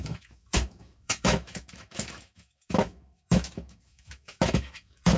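Brick hammer striking the plastic case of a Wi-Fi router: a run of sharp, irregular knocks, roughly one or two a second, as the case is beaten loose to get it open.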